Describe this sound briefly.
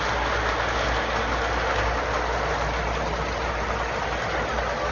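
Electric model train running on the layout's track: a steady rolling rumble of wheels and motor.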